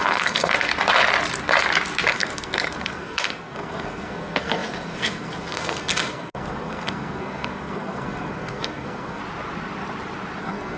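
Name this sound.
peanuts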